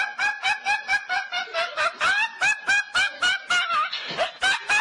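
A teenage boy laughing hard: a rapid, even string of short, high-pitched bursts, about four a second, each rising and falling in pitch.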